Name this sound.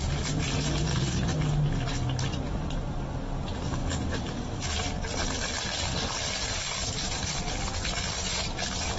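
plastic bag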